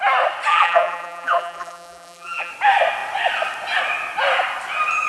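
A pack of hunting hounds baying and yelping in repeated, pitch-sliding calls as they run a hare's scent line across the road. The calls come in spurts with a short lull about two seconds in.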